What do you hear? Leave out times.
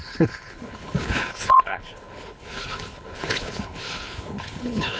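Soft rustling and breathing from people moving through forest brush, after a brief laugh.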